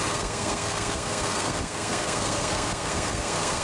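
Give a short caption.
Tow boat's engine running steadily at towing speed, with water rushing past the hull and wind buffeting the microphone.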